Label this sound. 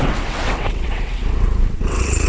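cat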